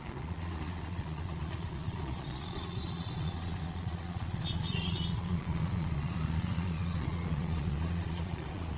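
Motorcycles, scooters and a small pickup truck crossing at low speed, their small engines running in a steady low rumble.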